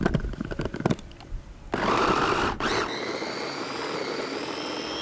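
Electric food chopper with a stainless-steel bowl: a few light knocks, then about two seconds in the motor starts and runs, its blades chopping garlic and fish, with a high whine that rises slightly in pitch.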